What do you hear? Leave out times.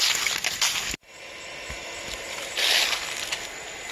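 Footsteps rustling and crackling through dry fallen leaves and grass in short, irregular steps.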